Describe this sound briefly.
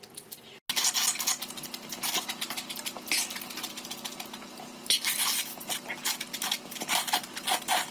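Sped-up, close-miked eating sounds: wet chewing and lip smacking, and noodles being slurped in the last part.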